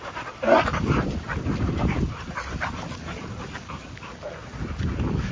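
American Bully dogs let out of their kennels: one dog gives a short bark about a second in, followed by scattered faint scuffling and patter as the dogs run about.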